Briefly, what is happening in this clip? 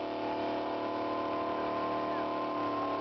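Demolition-derby car engines held at high revs, running loud and steady.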